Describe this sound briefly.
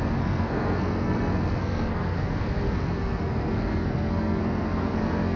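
Linhai 500 ATV's single-cylinder four-stroke engine running at a steady cruising speed on the road, its note holding nearly level, under a steady rush of wind and road noise.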